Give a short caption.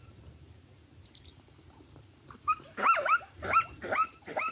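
Plains zebra barking: short, high yelping calls that rise and fall in pitch.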